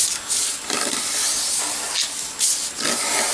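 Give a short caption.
Sheet of construction paper rustling and sliding against a tabletop as hands fold and smooth it flat, with a few brief sharp ticks.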